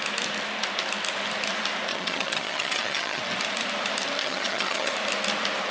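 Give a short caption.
Model train running slowly on the layout: a faint steady motor whine with a regular light clicking of wheels over the rail joints.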